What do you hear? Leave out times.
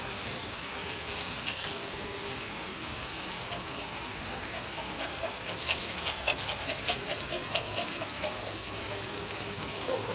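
Crickets chirring in a steady, unbroken high-pitched chorus at night.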